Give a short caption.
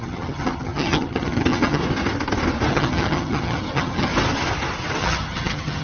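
A metal-sided shed being pushed over a steep rock bank by an excavator, its sheet metal and framing crumpling and breaking apart.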